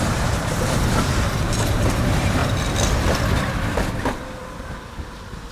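Tram passing close by: a heavy low rumble of its wheels on the rails, with several knocks as the wheels cross rail joints. The sound drops off sharply a little over four seconds in.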